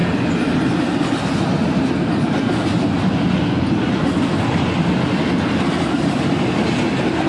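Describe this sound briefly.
Double-stack intermodal freight train rolling past, its well cars' wheels running steadily and loudly on the rails.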